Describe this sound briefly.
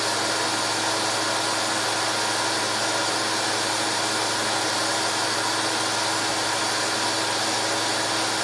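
Steady, unchanging hiss with a constant low hum and a few faint steady tones.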